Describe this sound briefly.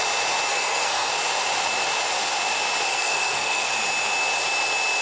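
Milwaukee Portaband portable band saw cutting through rusty steel stock with a bi-metal blade: a loud, steady motor whine with the hiss of the blade in the metal.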